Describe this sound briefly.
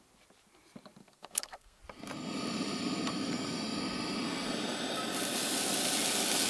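A kitchen knife chopping peppers on a plastic cutting board, about a dozen sharp taps.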